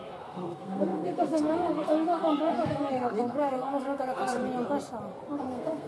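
Indistinct chatter of several spectators talking at once.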